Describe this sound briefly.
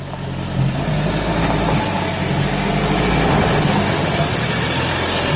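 Mercedes-Benz GLC SUV driving off-road over a dirt track: a steady low engine hum with a thin high whine that rises and falls in pitch.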